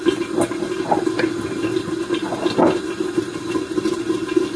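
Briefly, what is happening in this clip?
A wooden spoon stirs thick tomato stew in an enamelled cast-iron casserole, with scattered scrapes and knocks.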